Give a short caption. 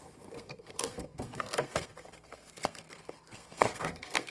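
Clear plastic toy packaging being opened by hand: irregular crinkling, tearing and scraping of the plastic box and tray, with scattered sharp clicks.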